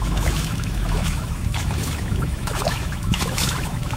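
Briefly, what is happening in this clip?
A small canoe being paddled: the paddle splashing and dripping in the water.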